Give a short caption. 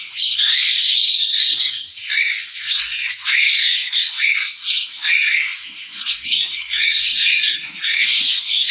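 A room of caged small parrots, budgerigars among them, chattering and chirping all at once: a dense, continuous stream of overlapping high, short calls and squawks.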